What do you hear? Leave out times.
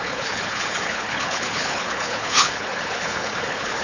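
Heavy modular transporter's diesel power unit running steadily, with faint voices in the background.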